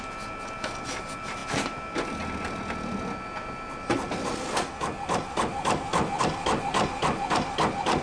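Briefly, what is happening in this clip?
Desktop inkjet printer printing a sheet. Quiet scattered clicks come first.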